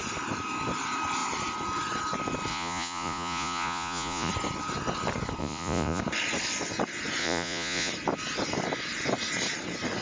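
Boeing CH-47 Chinook tandem-rotor helicopter running on the ground with its rotors turning during hot refuelling: a steady, loud running noise with a thin high whine. About six seconds in the sound changes to a rougher helicopter noise broken by irregular short thuds.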